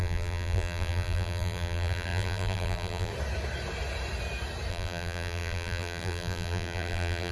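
A freight train of railroad tank cars rolling past close by: a steady, loud rumble of wheels on the rails.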